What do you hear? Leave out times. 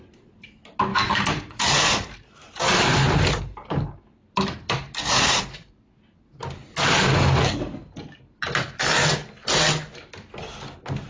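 Empisal 560KL knitting machine carriage pushed back and forth across the metal needle bed, a rasping clatter on each pass.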